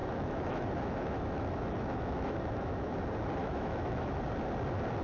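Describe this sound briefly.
Steady rush of airflow over the onboard camera of an electric FPV flying wing in flight, with its brushless motor and propeller giving a faint steady whine underneath.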